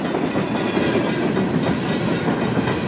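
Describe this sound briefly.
Freight cars, covered hoppers and refrigerator boxcars, rolling past at close range with the wheels clacking over the rail joints.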